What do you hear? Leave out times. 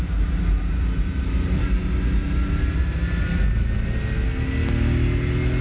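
BMW E30 race car's engine at full racing load, heard from inside the cabin over a heavy rumble of road and wind noise.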